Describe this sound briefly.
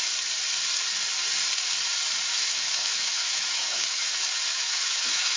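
Sliced cremini mushrooms and diced onion frying in rendered ham fat in a stainless steel sauté pan: a steady high sizzle.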